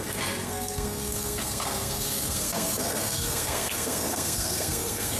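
Sliced onions sizzling in hot oil in a frying pan. From about one and a half seconds in, a silicone spatula stirs them a few times.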